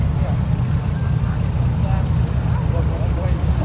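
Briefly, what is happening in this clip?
Low, steady engine sound from classic cars moving slowly past, with people talking in the background.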